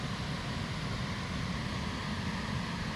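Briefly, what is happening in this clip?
Steady rush of water pouring over a dam spillway weir.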